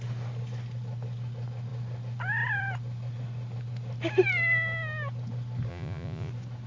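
Domestic cat meowing twice: a short meow that rises and falls, then a longer, drawn-out meow with a slightly falling pitch about two seconds later.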